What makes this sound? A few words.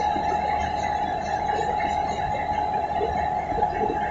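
room noise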